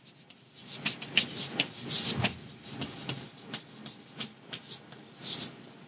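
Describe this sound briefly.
Chalk writing on a chalkboard.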